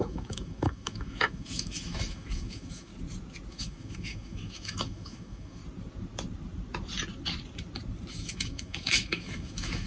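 Small plastic Nerf blaster being handled and loaded with foam darts: faint, scattered plastic clicks and rustles, with one sharper click near the end.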